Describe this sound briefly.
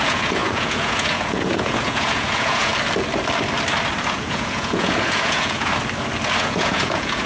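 Rotary parts feeder tumbling a load of small white plastic parts in its rotating drum: a continuous dense plastic clatter.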